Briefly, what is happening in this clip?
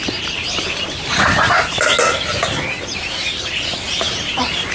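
Chickens clucking.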